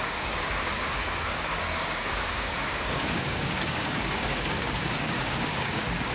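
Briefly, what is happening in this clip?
Heavy hailstorm: hail and rain pelting down hard in a steady, dense rush.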